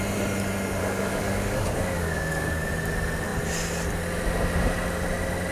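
Motorcycle engine running steadily while riding at town speed, heard from a helmet camera; its note drops slightly about one and a half seconds in.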